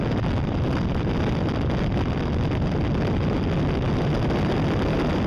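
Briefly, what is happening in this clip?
Loud, steady wind rush on a Can-Am-mounted camera's microphone at road speed, mixed with the Can-Am running underneath.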